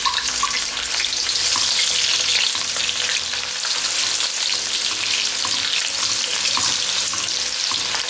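Freshly added sliced onions sizzling and crackling steadily in hot oil in a kadai as a silicone spatula stirs them, with occasional light clicks; they are at the start of frying toward golden.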